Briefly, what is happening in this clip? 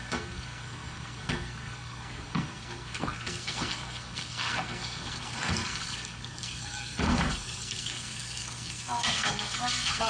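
Dishes being washed by hand in a stainless steel sink: plates and cutlery clinking against each other and the sink, over running water.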